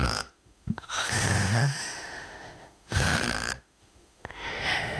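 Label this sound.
snoring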